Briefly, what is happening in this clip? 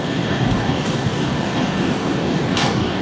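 Electric trains running along a station platform.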